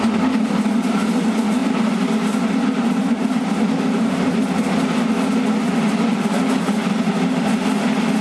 Fortezza/Franzenfeste, waiting train
Night train Munich-Rome waiting to get back to ride down the southside of the Alps.
Franzensfeste Province of Bolzano-Bozen, Italy, 2 April 2011